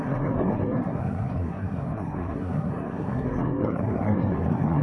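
Distant jet airliner engine noise at the airport, a steady low rumble with no distinct events.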